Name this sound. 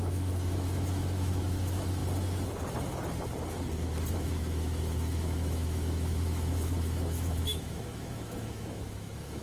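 motorcycle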